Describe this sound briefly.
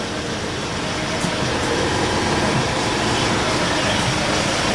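Hyundai H-1 CRDi diesel engine idling, heard from inside the van as a steady, even running noise.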